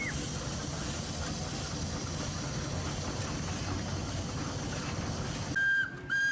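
Portable steam engine belt-driving a threshing machine: a steady hiss of escaping steam over a low, rhythmic machine rumble. Near the end its steam whistle gives two short, loud blasts.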